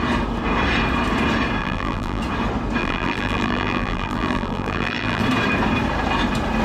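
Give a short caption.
Row of motor-driven pestle-and-bowl grinders running.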